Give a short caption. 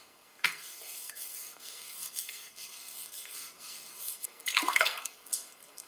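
Steel sabre blade being rubbed by hand with an abrasive in quick back-and-forth strokes.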